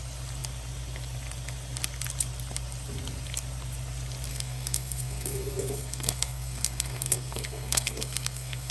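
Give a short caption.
Light crackling and sizzling from hot cookware over a steady low hum, with soft wet squishes as thick cheese sauce is poured onto cooked shell pasta in the pot.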